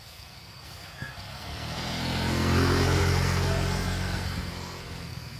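Small motor scooter passing close by: its engine and tyre noise swell to a peak about three seconds in, then fade away.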